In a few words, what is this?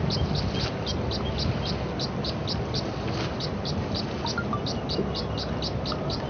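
animal chirp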